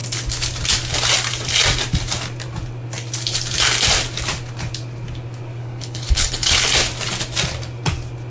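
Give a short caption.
Trading card packs being unwrapped by hand.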